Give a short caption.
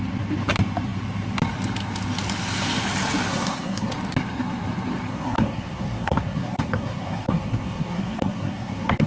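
Kitchen prep sounds: scattered knocks and taps of a knife cutting cheese on a wooden cutting board and of a wooden spoon in a steel saucepan, over a low steady hum.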